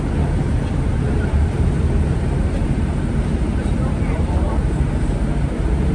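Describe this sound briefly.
Steady low rumble of a city bus's engine and tyres, heard from inside the moving bus, with indistinct passenger voices in the background.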